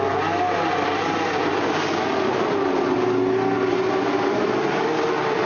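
Classic 1980s Formula One cars' Ford-Cosworth V8 engines running at low revs, with the pitch wavering a little up and down.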